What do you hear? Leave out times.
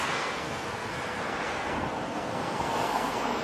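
Airbus A319 airliner's twin jet engines running at low power as it taxis and lines up on the runway.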